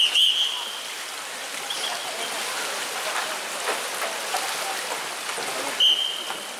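Referee's whistle giving short shrill blasts: one just after the start, a brief one about two seconds in, and another about six seconds in. Beneath it, steady splashing of paddles and kayaks in the pool.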